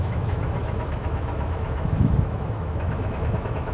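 Wind rumbling on the camera microphone, steady and uneven, with a stronger gust about two seconds in.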